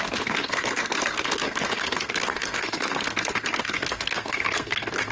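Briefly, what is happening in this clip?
Small crowd applauding.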